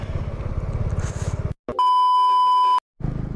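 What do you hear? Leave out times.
A motorcycle's engine runs steadily while riding.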